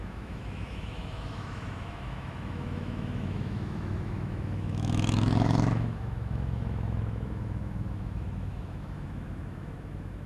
An active intersection of St Francis Dr.(HWY285) and Cordova. A motorcycle comes to intersection and speeds away. Recorded with ZoomH4 and two Electro-Voice 635A/B Dynamic Omni-Directional mics.